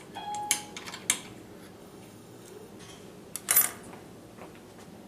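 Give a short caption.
A few light metallic clicks and clinks, one with a brief ring, as hands work the plunge router on the metal mortising jig.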